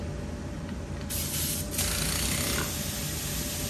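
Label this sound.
air tool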